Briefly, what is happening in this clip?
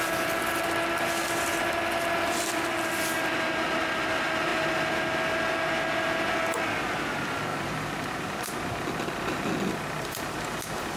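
Mosquito Magnet Patriot Plus powering up: its fan motor spins up and runs with a steady hum.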